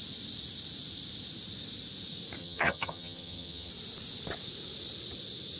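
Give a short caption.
Outdoor riverbank ambience: a steady high-pitched hiss over a faint low rush, with a few sharp clicks.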